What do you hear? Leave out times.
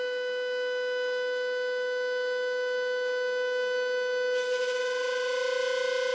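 Stainless steel stovetop whistling kettle on a gas burner whistling at the boil.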